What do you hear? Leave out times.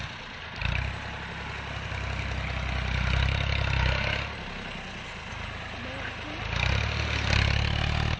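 Diesel engine of an Al-Ghazi 65 hp tractor running hard under load while pulling a disc harrow through soft ground.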